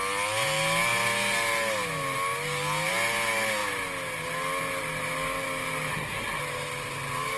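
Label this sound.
snowmobile engine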